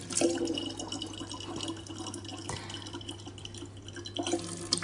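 Thin stream of water from a faucet trickling and dripping into a plastic bottle, with small splashes as a cat paws at the falling water; a little louder near the end.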